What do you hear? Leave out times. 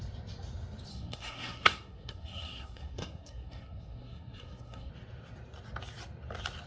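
Hands working paper and cardboard on a desk: scattered light taps, short rustles and the rub of a glue stick.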